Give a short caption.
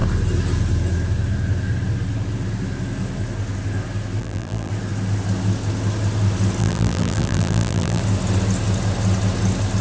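1969 Dodge Super Bee's big-block V8 idling steadily.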